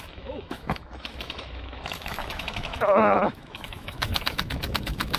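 Rapid airsoft gunfire: strings of sharp clicking shots, several a second, thickest in the last couple of seconds. About three seconds in, a person gives a loud shout lasting about half a second.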